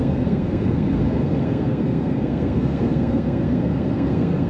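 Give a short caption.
Steady cabin drone of an Airbus A320-214 in flight, heard from a window seat over the wing: the hum of its CFM56 engines mixed with rushing airflow.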